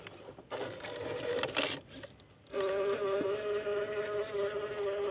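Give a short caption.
Traxxas TRX-4 RC crawler's electric motor and geared drivetrain whining as it crawls, the pitch shifting with the throttle and cutting out briefly several times.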